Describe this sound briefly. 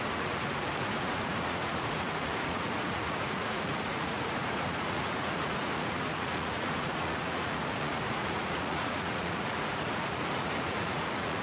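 Water pouring through the Joseph-Samson dam on the Saint-Charles River: a loud, steady rush with no change.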